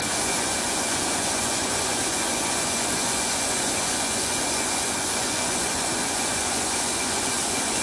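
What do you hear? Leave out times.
Diesel locomotive running steadily at a standstill, with a constant high whine over the engine noise.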